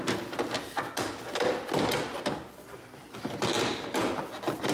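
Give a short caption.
Plastic tail light unit knocking and clicking against the car body as it is pushed into its recess.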